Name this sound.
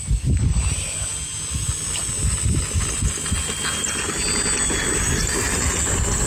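wind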